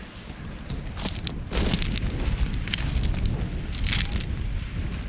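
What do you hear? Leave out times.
Wind buffeting the microphone in uneven gusts.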